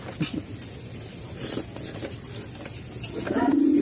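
Crickets trilling steadily in the night, with a short, louder low pitched sound near the end.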